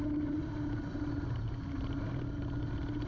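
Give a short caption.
Kawasaki ZX-6R 636's inline-four engine under hard acceleration on track, its pitch climbing in steps through the upshifts.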